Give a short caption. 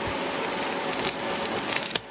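Gloved hands working gimbap fillings and rolling a bamboo sushi mat: dense rustling and crinkling with many small clicks of the bamboo slats.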